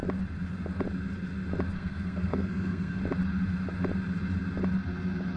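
A steady low drone with soft knocks repeating about every three quarters of a second.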